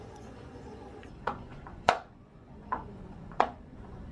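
Five sharp plastic clicks and knocks, spaced under a second apart, as a wall-mounted automatic toothpaste dispenser is handled and pressed with a toothbrush.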